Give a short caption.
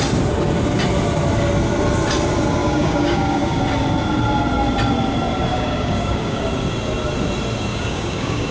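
Osaka Municipal Subway 20 series train running past and moving away: wheels clicking over rail joints under a steady rumble, with a whine that slides down in pitch as the train recedes.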